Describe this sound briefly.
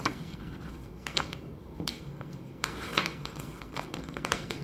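A sheet of paper being folded and creased by hand into a paper airplane: short, crisp rustles and crackles at irregular intervals as the folds are pressed and handled.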